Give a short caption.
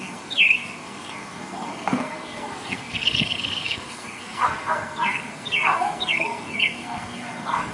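Wild birds chirping and singing, many short high chirps scattered throughout.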